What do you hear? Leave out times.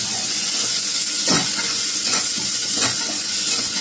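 Sliced onions and green chillies sizzling in coconut oil in a stainless steel pot over a very high flame, with a metal spoon scraping and clinking against the pot as they are stirred.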